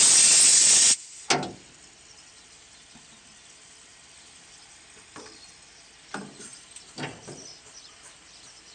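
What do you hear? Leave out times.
Compressed air hissing from a hose nozzle as it blows dust out of a Caterpillar generator's air filter element.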